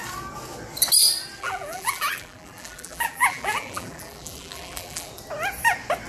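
Baby macaque giving short, high, squeaky cries that rise and fall, in four clusters of a few calls each. A brief sharp crackle about a second in is the loudest sound.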